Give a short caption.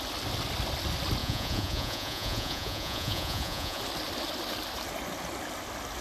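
Stream water running steadily, a continuous rushing and trickling, with low rumbles of wind on the microphone underneath. The sound changes character abruptly a few times.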